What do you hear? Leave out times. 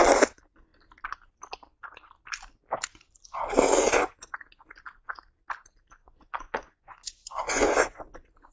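Close-miked chewing of soft spicy dumplings.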